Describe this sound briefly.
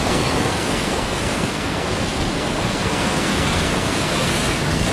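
Loud, steady rush of whitewater rapids at a high dam-release flow, heard from a kayak running through them, with water and wind buffeting the camera microphone.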